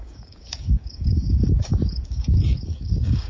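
Wind buffeting the microphone in irregular gusts, with a cricket-like insect in the grass chirping in a steady train of even, high-pitched pulses.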